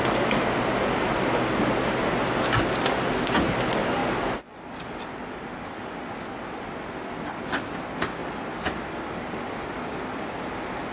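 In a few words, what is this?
ice axe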